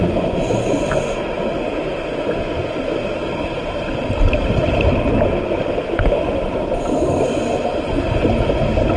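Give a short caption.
Muffled underwater sound through an action camera's waterproof housing: a steady low rumble and gurgle of scuba divers' exhaled regulator bubbles.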